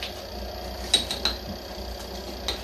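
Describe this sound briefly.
Small benchtop milling machine's motor humming steadily while the table's X handwheel is cranked by hand.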